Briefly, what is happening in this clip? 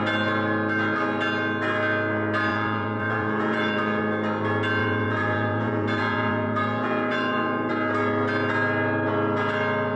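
The five Barigozzi bells (1928) of Luqa's parish church ringing a solemn full peal in C, A-flat, E-flat, C and A-flat: the bells hang fixed and are struck by hand-swung clappers, the lighter bells in rapid succession over the long-held hum of the 3.5-ton tenor.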